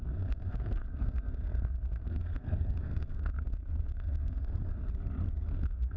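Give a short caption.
Steady, heavy wind rumble on the microphone mixed with tyre and road noise from a cyclocross bike being ridden, with scattered small knocks.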